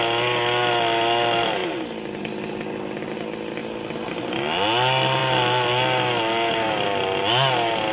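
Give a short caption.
Chainsaw revving in repeated bursts, its pitch climbing and falling back each time.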